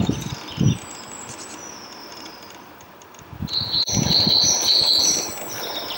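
Small birds chirping in short high bursts, with a quick run of chirps about halfway through. A couple of dull low thumps come near the start and near the end.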